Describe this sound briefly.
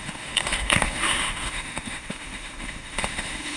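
Mountain bike rolling down a loose gravel and dirt trail, heard from a handlebar-mounted action camera: steady tyre and wind noise on the microphone, with sharp knocks and rattles each time the bike hits a bump.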